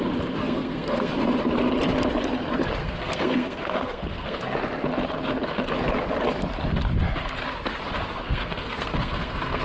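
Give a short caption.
A Fezzari La Sal Peak hardtail mountain bike rolling over sandstone slickrock, heard from the handlebar camera: tyre noise and frequent small knocks and rattles from the bike over bumps, with wind rumbling on the microphone.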